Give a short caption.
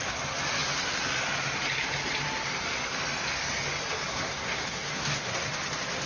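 Electric LEGO toy trains running on plastic track: a steady motor hum with the rattle and fine clicking of wheels over the rails.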